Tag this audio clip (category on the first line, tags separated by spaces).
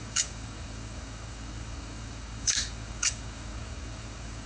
Sound effects > Objects / House appliances
snip stationary scissors scissor sharp